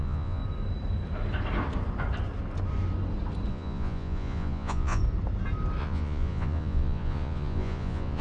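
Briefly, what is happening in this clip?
Clattering and thuds of curbside scrap being handled and loaded.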